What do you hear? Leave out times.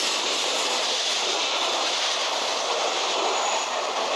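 Container freight train passing close by behind an electric locomotive.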